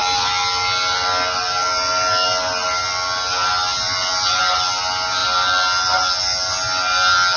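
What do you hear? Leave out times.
Electric hair clipper switched on and running with a steady buzz as it shaves a man's head down close to the scalp.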